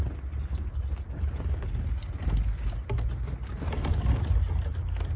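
Northern cardinal feeding at a bird feeder: soft, irregular taps and clicks, with a few very short, high bird chirps about one and a half seconds in and again near the end, over a steady low rumble.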